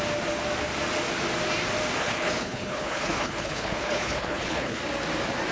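Open-top tour bus driving through city traffic: steady engine and road noise heard from the open upper deck, with a thin steady whine that fades out about two thirds of the way through.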